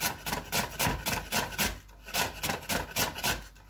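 Kitchen knife slicing a red onion into rings on a wooden cutting board: a quick, even run of cuts, about four or five a second, each ending in a tap of the blade on the board, with short pauses about two seconds in and near the end.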